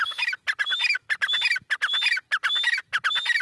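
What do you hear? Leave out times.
Grey francolin calling.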